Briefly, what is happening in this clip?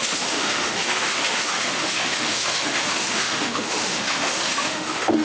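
Steady, loud rushing hiss with fine crackling throughout, with no speech over it.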